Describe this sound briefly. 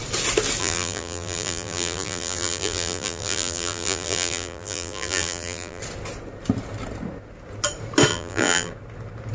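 Plastic packaging rustling as it is unwrapped.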